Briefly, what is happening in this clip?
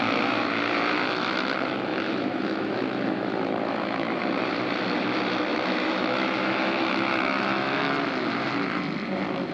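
Speedway motorcycles' 500 cc single-cylinder engines racing together round the track, a loud, steady, blaring drone whose pitch rises and falls.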